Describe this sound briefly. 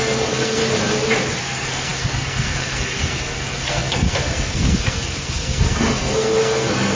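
Steam locomotive hissing steam, with occasional knocks and clangs.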